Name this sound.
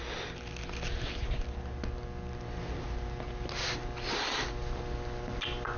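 hum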